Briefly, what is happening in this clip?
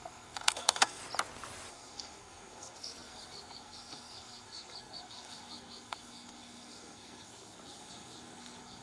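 A hooked fish splashing and thrashing at the water's surface.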